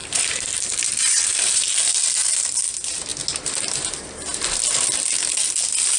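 Clear plastic protective film crinkling and rustling as it is peeled off a PEI sheet by hand. It eases off a little past halfway and picks up again until near the end.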